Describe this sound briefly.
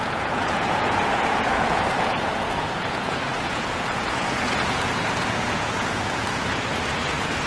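Rainy street ambience.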